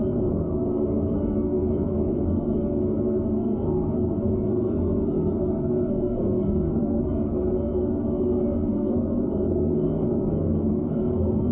Königsheide, Berlin, Deutschland - well, Brunnen 18
Berlin, Königsheide forest, one in a row of drinking water wells, now suspended
(Sony PCM D50, DIY contact microphones)
30 April